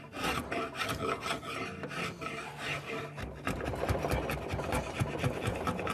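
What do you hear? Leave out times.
Draw knife shaving a hickory axe handle blank: repeated scraping pulls of the blade across the wood, lifting curls, with brief pauses between runs of strokes.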